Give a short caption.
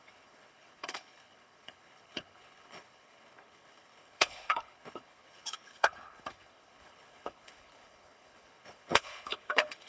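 Wood being chopped and snapped.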